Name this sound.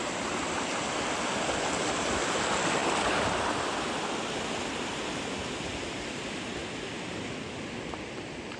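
stream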